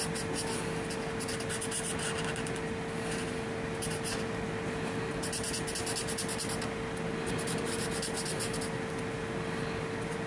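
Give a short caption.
Copic alcohol marker nib rubbing across paper as a dog image is coloured in, heard faintly in several short bursts of quick strokes. A steady faint hum runs underneath.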